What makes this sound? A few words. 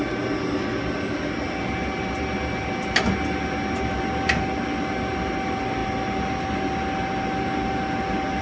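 machinery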